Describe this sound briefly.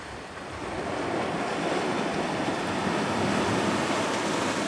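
Small sea waves washing in among boulders on a rocky shore.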